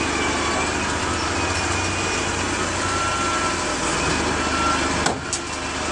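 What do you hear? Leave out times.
Forklift running under load as it pushes a wrecked pickup truck up a trailer ramp, with a whine that slowly rises and falls. A few sharp metal clanks come through.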